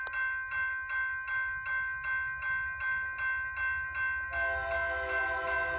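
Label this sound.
crossing bell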